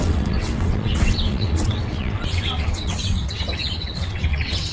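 Birds chirping in short, repeated calls over a faint, steady low rumble of outdoor background noise.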